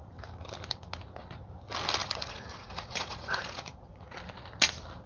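Crinkling and crackling of a chip bag being handled as chips are taken out, with one sharp snap near the end.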